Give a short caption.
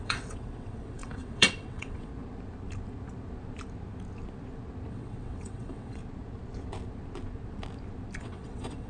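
A person eating papaya salad with pickled crab by hand: faint, close chewing and wet smacking.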